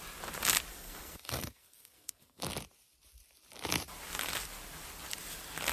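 Hands tearing caribou moss and lichen up from the ground: a series of separate crunching, ripping pulls as the roots and dry lichen give way, with two short quieter gaps in the middle.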